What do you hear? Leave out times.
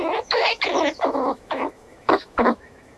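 Squirrel chattering.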